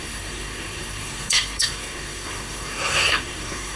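A metal ladle clinks lightly twice against a frying pan of simmering broth, then a short soft swish near the end as it is lifted out, over a faint steady hiss.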